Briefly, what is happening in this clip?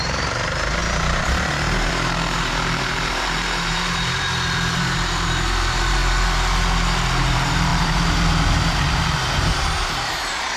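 Reciprocating saw cutting through a water pipe.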